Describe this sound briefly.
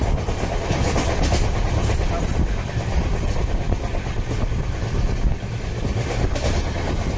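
Sleeper coach of the Dadar–Ajmer Superfast Express running at speed: a steady rumble of wheels on the rails.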